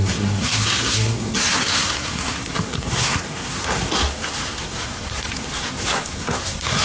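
Plastic spoon stirring and scraping Aerolite 306 powder glue and water in a plastic tub: faint crinkly scrapes with a few light clicks, the tub shifting on bubble wrap. A low hum dies away in the first second or two.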